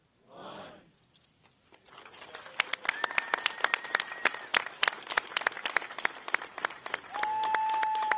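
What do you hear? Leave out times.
Crowd applauding.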